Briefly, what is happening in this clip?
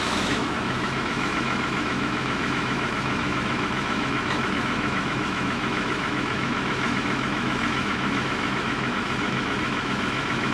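John Deere 9420 tractor's six-cylinder diesel engine, just started, settling into a steady idle.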